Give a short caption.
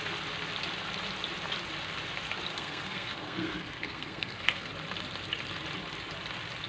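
Marinated pork loin slices sizzling in hot shallow oil in a nonstick frying pan.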